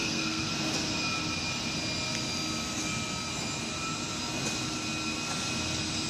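CNC car-mat cutting machine running while it cuts carpet: a steady machine hum and whine with several held tones, some drifting slightly in pitch, a little louder near the end.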